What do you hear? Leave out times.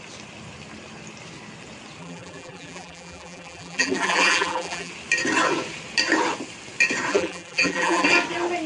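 Peas and potatoes sizzling as they fry in oil in a metal pot, with a metal spoon scraping and knocking against the pot as they are stirred.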